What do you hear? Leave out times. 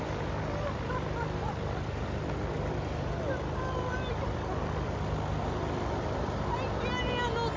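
A steady low engine drone from engines running on the airport apron, with faint distant voices.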